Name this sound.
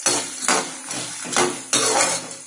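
ladle in pan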